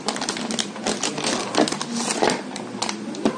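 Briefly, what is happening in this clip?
Clear plastic wrapping around a set-top box crinkling as a hand handles the packed unit in its carton.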